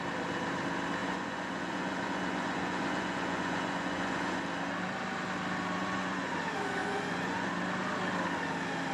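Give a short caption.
Diesel engine of a Sterling Bullet bucket truck running steadily with the PTO engaged, driving the hydraulic pump as the Altec AT37-G boom is operated.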